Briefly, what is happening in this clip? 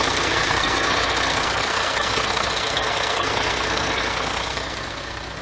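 MAN TGX 26.440 truck's six-cylinder diesel engine idling steadily.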